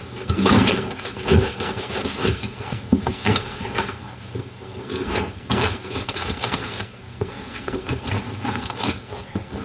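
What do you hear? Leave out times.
A mailed package being cut and torn open by hand with a knife: irregular scraping, tearing and crinkling of tape, cardboard and paper, with a louder burst of tearing noise late on.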